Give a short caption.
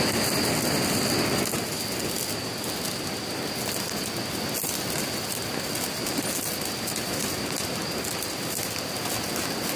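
Wood fire burning in a small folding fire stand, crackling with scattered sharp pops and snaps over a soft steady hiss.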